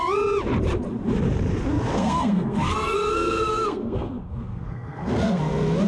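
The four brushless motors and propellers of a 5-inch FPV racing quadcopter (DYS Fire 2600kv motors) whining, the pitch rising and falling as the throttle is punched and eased off. The whine holds high for about a second around the middle, dips quieter a little past halfway, then climbs sharply again near the end.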